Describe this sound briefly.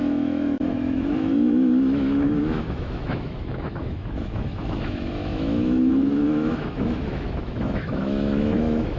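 GasGas two-stroke dirt bike engine under way, its pitch climbing as the throttle is opened and falling back, over and over.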